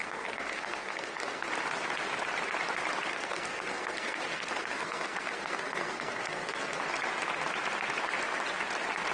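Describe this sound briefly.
Audience applauding steadily: a dense, unbroken patter of hand clapping.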